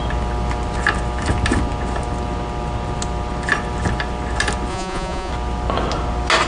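Small metallic clicks and ticks of hand tools and a washer being worked off a transmission's shift shaft, then a few louder metal clanks near the end.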